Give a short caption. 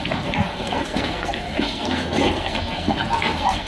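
Several dogs play-wrestling on a tiled floor: dog vocal sounds and scuffling throughout.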